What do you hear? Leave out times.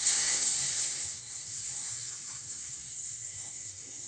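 Water poured into a hot miniature steel pot over a wood fire, hissing and sizzling as it hits the hot metal.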